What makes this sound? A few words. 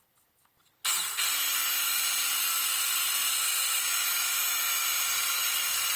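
drill press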